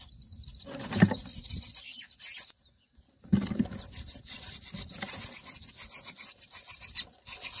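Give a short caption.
Common myna nestlings begging.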